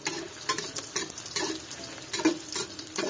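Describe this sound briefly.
Sliced sausages sizzling in hot oil in a wok, with a metal spatula scraping and knocking against the pan as they are stirred. The sizzle runs steadily under many short clicks.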